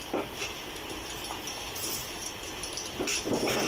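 A brief soft knock about a third of a second in, then near the end a louder rustle lasting under a second as a cloth sleeve brushes the recording device while an arm reaches across it.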